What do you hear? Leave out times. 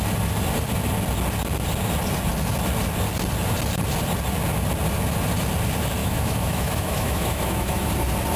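Steady drone of a DXC-class diesel-electric locomotive's engine, heard inside the cab while under way, mixed with wheel and rail running noise.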